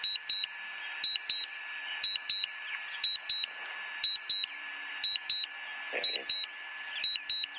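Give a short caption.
DJI Mavic Pro's critical low-battery alarm.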